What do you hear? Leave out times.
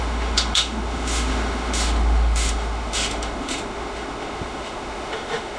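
Light metallic clicks and clinks as the front engine cover of a BMW R100GS motorcycle is worked free and lifted off its Allen screws.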